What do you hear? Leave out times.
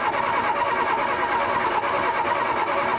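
Starter motor cranking a 1961 Ford Anglia's four-cylinder engine over steadily, with a fast, even pulse of compression strokes, without it firing. The engine is getting no spark, so it cranks with no ignition.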